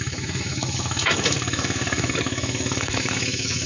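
A small engine running steadily at low speed, a low even hum, with a brief sharp click about three seconds in.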